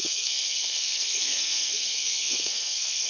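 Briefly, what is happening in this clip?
A dense chorus of cicadas in the surrounding forest, an unbroken high hiss with a slight pulsing, over faint footsteps on stone paving.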